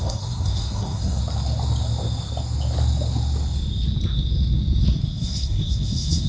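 Insects chirring in the woods: several high, steady trills, the highest one dropping out about halfway, over a low rumble.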